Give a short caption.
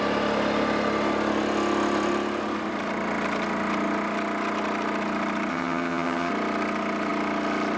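Holder A12 tractor's air-cooled single-cylinder two-stroke Sachs diesel running steadily while pulling a tine cultivator through the soil.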